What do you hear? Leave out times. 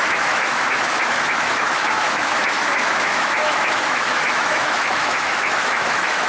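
Steady, sustained applause from a concert audience and the band members, an even clatter of many hands clapping.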